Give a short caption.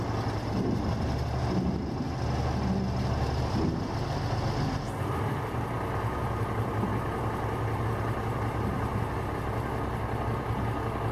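Cummins N14 inline-six diesel of a 1988 Ford L9000 dump truck running steadily with the dump bed raised.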